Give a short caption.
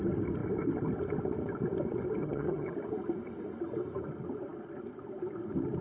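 Scuba regulator breathing underwater: long runs of bubbling, crackling exhaust bubbles, broken by short hisses of inhalation, about three breath cycles.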